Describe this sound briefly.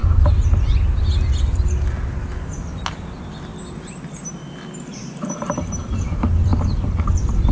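Low, gusting rumble of wind buffeting the microphone. Over it come small clicks and rustles of hands working stiff lamp wires and wire connectors.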